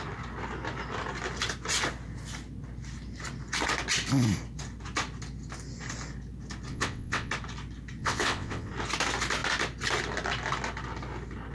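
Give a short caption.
Plastic ball-track cat toys being batted by cats: scattered sharp clicks and knocks, with stretches of continuous rattling as a ball runs round the plastic track.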